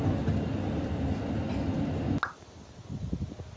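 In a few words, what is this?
vehicle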